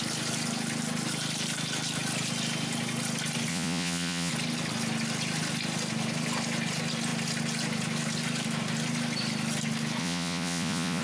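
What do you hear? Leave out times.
Diesel fuel pouring steadily from a plastic jug through a funnel into a Massey Ferguson 255 tractor's fuel tank, a continuous trickle with no break. A steady low hum runs underneath.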